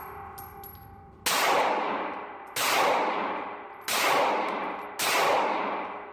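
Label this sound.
pistol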